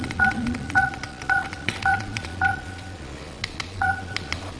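Key beeps from a Jio Bharat keypad phone as its navigation key is pressed repeatedly to scroll: short identical beeps, each with a click, about two a second. The beeps pause for about a second, with a few soft key clicks in the gap, then two more come near the end.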